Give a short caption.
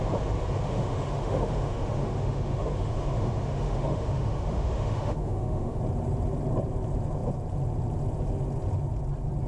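Car driving on rain-wet roads, heard from inside the cabin: a steady low rumble of engine and tyres.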